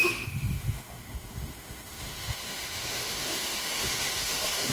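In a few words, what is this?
steam locomotive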